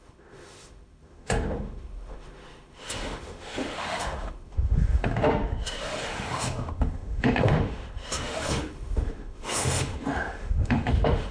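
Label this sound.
hand plane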